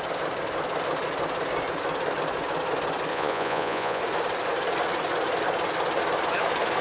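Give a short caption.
ČSD class T 435 'Hektor' diesel locomotive running under load as it hauls freight wagons past, its engine sound building steadily louder.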